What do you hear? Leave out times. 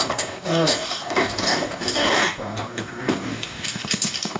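Steel honing tools and mandrels being handled at a honing machine and its mandrel rack: irregular metallic clicks, clinks and knocks.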